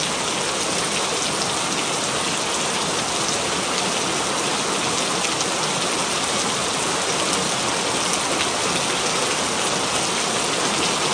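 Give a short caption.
Steady rain falling, with a few sharper drop ticks now and then.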